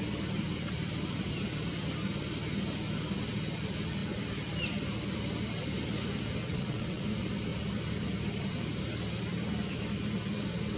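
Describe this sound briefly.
Steady low mechanical rumble, in the manner of a nearby engine or road traffic, with a few faint short high chirps here and there.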